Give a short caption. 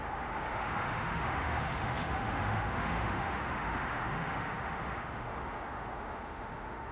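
A road vehicle passing by.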